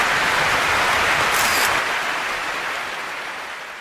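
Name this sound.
audience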